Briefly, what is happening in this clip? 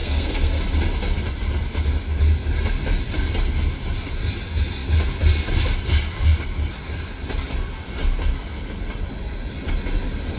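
CP Rail freight train of box and tank cars rolling past on the rails, heard under heavy wind buffeting the microphone.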